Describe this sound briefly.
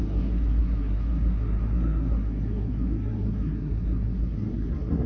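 Honda CBR1000RR Fireblade's liquid-cooled inline-four idling steadily in neutral.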